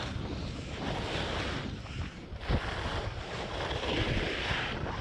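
Skis sliding and carving over packed snow, a rough scraping hiss that swells and fades with each turn, with wind buffeting the microphone. A short knock about three seconds in.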